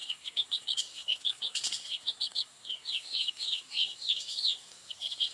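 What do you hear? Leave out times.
Newly hatched chicks peeping.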